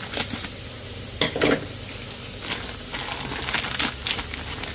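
Steady sizzle of food frying on a Blackstone flat-top griddle, with the crinkle of a plastic bag being handled. The bag noise is loudest about one and a half seconds in.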